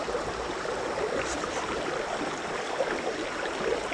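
Small spring creek running and trickling steadily.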